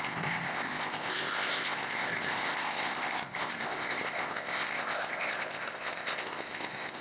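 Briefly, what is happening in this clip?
Steady crackly rustling noise with many scattered small clicks: wind and handling noise on the microphone of a camera that is being carried along at the bicycle's pace.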